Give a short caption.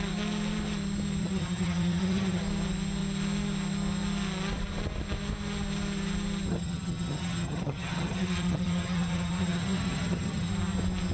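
DJI F550 Flame Wheel hexacopter's six electric motors and propellers buzzing steadily in a hover, picked up close by a camera mounted on the frame; the pitch wavers slightly throughout.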